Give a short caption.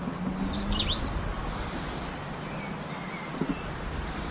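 Small songbird singing.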